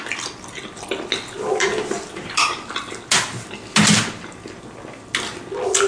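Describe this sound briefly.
Close-miked eating of crispy fried chicken wings.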